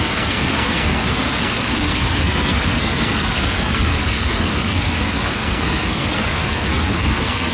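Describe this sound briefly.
Heavy rain pouring down steadily.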